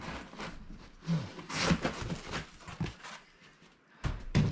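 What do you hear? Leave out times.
Unpacking noises: foam packing inserts and plastic wrap scraping and rustling against a cardboard box, with several dull thunks as a heavy inverter is shifted inside it.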